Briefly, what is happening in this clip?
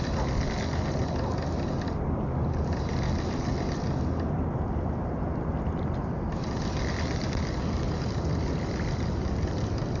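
Steady outdoor background noise: a low rumble with a faint hum and a hiss that comes and goes.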